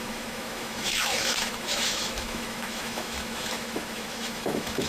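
Handling noises from a LiPo battery pack being taken apart by hand: a brief rasping scrape about a second in, then quieter scuffs and a few light clicks near the end.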